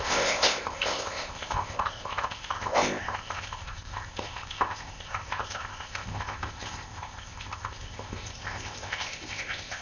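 Hot oil sizzling and crackling steadily around prawn spring rolls deep-frying, which have turned golden and are ready to come out. A metal slotted spoon knocks against the pan a few times, most in the first second and around three seconds in, as rolls are lifted from the oil.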